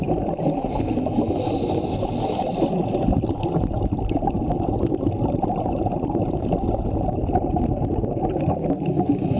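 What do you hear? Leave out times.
Underwater sound of scuba diving: a steady low rumble of water and bubbles against the camera.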